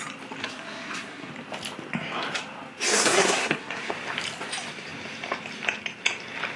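Eating sounds: metal chopsticks clicking and scraping in a foil tray of sauced chicken and udon noodles, with chewing, and one loud slurp of noodles about two and a half seconds in.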